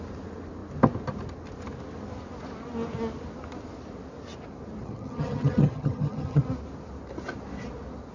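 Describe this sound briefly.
Honeybees buzzing steadily around an open hive, with repeated sharp wooden knocks and clunks as hive boards are handled and laid across the frame top bars.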